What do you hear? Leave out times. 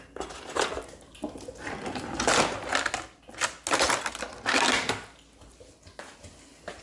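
Kitchen utensils clattering and clinking as a spoon is put into a stainless steel sink and a utensil drawer is rummaged for another spoon.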